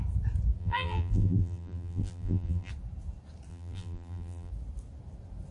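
A hound dog giving two short high-pitched yips, one right at the start and one about half a second in that falls in pitch.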